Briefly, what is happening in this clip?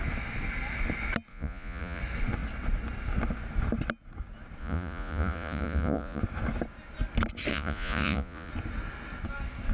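Handling noise on a body-worn camera as the wearer moves.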